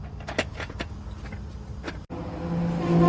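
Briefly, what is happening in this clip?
A vehicle engine running with a low steady hum.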